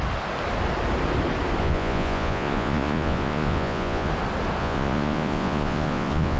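Pecos River running over rocks: a steady, even rush of water.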